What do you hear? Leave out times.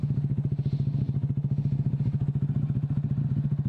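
Two Honda Grom 125 cc single-cylinder motorcycle engines idling side by side.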